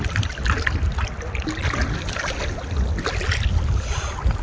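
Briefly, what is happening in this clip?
Shallow seawater sloshing and splashing as it is waded through, in many small irregular splashes, over a steady low rumble of wind on the microphone.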